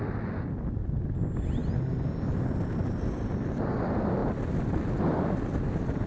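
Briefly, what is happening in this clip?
Wind rushing over a wing-mounted camera's microphone on an electric RC glider in flight.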